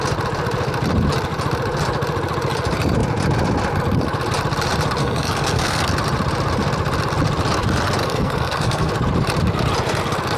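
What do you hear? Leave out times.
Engine of a moving vehicle running steadily, with rough low rumble and wind noise on the microphone.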